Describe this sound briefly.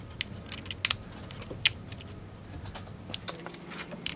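Clicks and rattles of hands and tools fitting aftermarket performance coil packs onto a 3.6 L Jeep engine.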